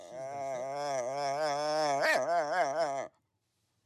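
A Shiba Inu shut in a crate for the first time gives one long, wavering, howl-like whine of protest at being confined, lasting about three seconds before it stops.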